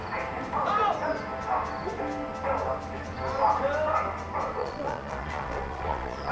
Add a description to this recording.
in the Park, Birds and cicadas, A lot of people are doing aerobics, Playing badminton, Zoom H2n MS+XY